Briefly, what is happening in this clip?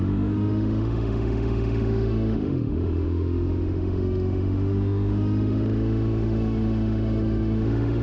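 Yamaha Raptor 700 quad's single-cylinder four-stroke engine pulling under throttle while being ridden, on a clutch the rider suspects of slipping.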